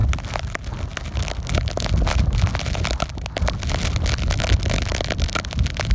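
Sleet hitting a phone's case: a dense, rapid, irregular crackle of small ticks. Under it is a low rumble of wind on the microphone.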